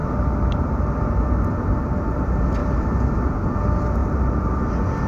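Steady low rumble with a faint, even hum of a few steady tones, from machinery running in the background, and a couple of faint ticks.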